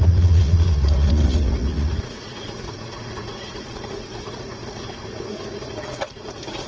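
Kitchen faucet running into a stainless steel sink while a ring is scrubbed with a small brush under the stream. A deep rumble stops abruptly about one and a half seconds in, and a light knock follows about five and a half seconds in.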